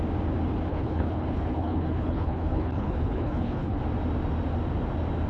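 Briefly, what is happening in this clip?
Kenworth cabover truck's Cummins diesel engine running steadily under load up a mountain range, heard from outside the cab window with heavy wind and road noise over a steady engine drone.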